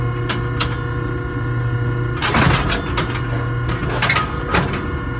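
Metal clanks and knocks from a steel bucking chute holding a bull, a few single knocks and a louder cluster of rattles about two seconds in, over a steady mechanical hum.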